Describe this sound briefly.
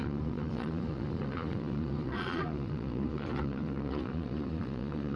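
JCB 3DX backhoe loader's diesel engine running steadily under load while the backhoe digs, with scattered knocks and clatter of stones and soil in the bucket.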